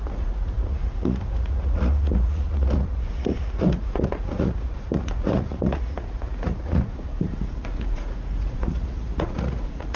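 Irregular light knocks and taps of hands working a rope through the bow holes and bumping the canoe hull, thickest in the middle, several a second.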